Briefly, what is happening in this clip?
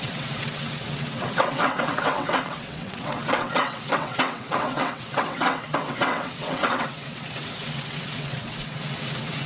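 Rice sizzling as it stir-fries in a wok over a gas flame. A plastic spatula scrapes and tosses it in quick, rapid strokes in two spells.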